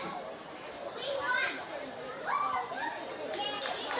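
Footballers' shouts and calls carrying across an open pitch during play, several short cries in a row, with a single sharp knock just before the end.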